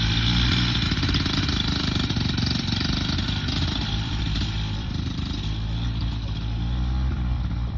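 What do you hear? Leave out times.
Flexwing microlight trike's engine running steadily as it taxis on grass, growing fainter as it moves away.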